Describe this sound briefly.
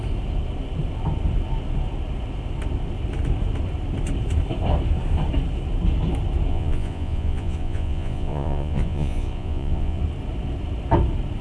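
Passenger train running on the rails, heard from inside the carriage.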